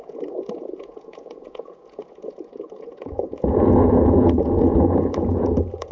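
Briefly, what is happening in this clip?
Muffled underwater sound heard through a camera housing.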